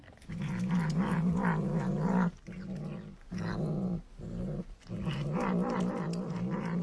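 Tabby cat growling while it eats: long, low, wavering growls broken by several short pauses.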